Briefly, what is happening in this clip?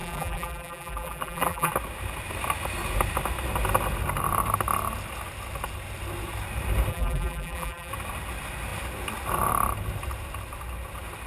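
Airflow buffeting a glider-mounted camera's microphone in flight: a steady low rumble of wind that swells and eases.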